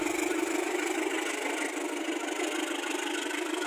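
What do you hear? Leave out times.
KAI CC 203 diesel-electric locomotive running as it pulls a passenger train past, with the coaches rolling along the rails.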